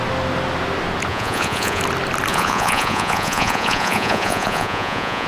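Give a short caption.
Tea poured from a glass teapot into a ceramic bowl.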